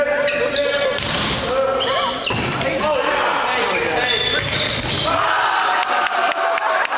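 Volleyball rally in a reverberant gym: sharp smacks of the ball being hit amid players' shouts and calls, then loud shouting as the point ends in the last couple of seconds.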